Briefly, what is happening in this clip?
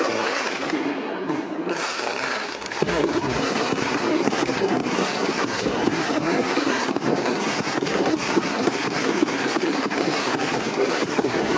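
Fireworks cake (multi-shot battery) firing: a dense, continuous crackle of many small rapid bangs from crackling stars.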